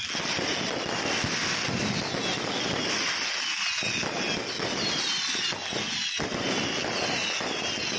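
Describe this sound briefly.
Aerial fireworks display in a dense barrage: continuous rapid bangs and crackling, with many short falling whistles laid over it.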